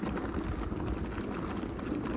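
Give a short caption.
Snow pusher blade on a hand truck scraping along pavement.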